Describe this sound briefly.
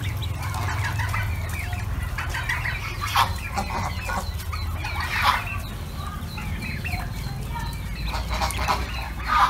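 Poultry calling: repeated short clucks and peeps from chickens and Pekin ducklings, with small splashes of water from the ducklings paddling in a basin.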